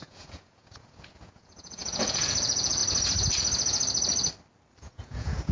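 Pneumatic impact wrench running on a wheel lug nut: one rapid rattling run of about two and a half seconds, starting about one and a half seconds in. A few short knocks follow near the end.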